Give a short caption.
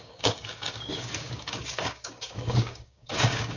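Willow rod and wicker basket being handled and worked by hand: irregular knocks, clicks and scraping of willow against the woven basket and tools.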